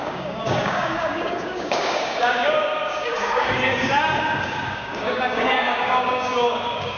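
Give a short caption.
Indistinct voices echoing in a large indoor sports hall, broken by repeated sharp thuds of cricket balls being bowled, pitching and struck by the bat in the practice nets.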